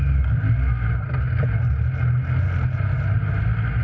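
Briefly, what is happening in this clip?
Yamaha YXZ1000R side-by-side's three-cylinder engine running under way on a dirt trail, heard from inside the cab, its note rising and easing off as the throttle changes.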